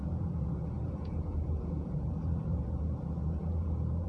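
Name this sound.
motor rumble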